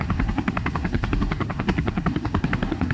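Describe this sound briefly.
DJI Phantom 2 Vision+ quadcopter hovering close, its propellers and motors making a fast, even buzz with a steady high whine.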